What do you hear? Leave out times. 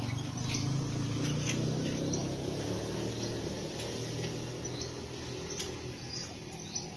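Wind and small waves washing in shallow sea water.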